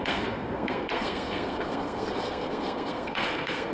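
Chalk writing on a chalkboard: a faint scratching, with sharp taps as the chalk strikes the board, a few in the first second and three in quick succession near the end.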